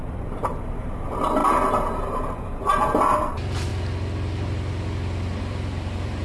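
Metal wheel guard of an angle grinder set down on a tiled floor: a small click, then two metallic clatters with a short ring, about a second apart. A low steady hum comes in after them.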